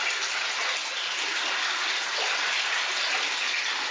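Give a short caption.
Hot spring water pouring steadily into a rock-lined open-air bath, an even rushing of running water.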